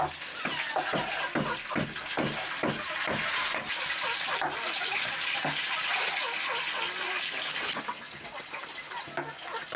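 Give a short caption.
Rapid hand scraping strokes in two long runs, with single sharp knocks in between, from preparing food.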